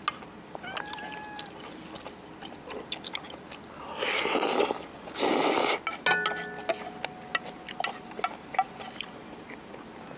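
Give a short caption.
Close-miked eating of noodle soup and dumplings: wet chewing and mouth clicks throughout.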